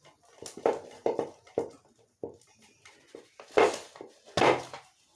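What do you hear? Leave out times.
A series of irregular knocks and clattering taps as a homemade cardboard model rocket is handled and set onto its launch pad.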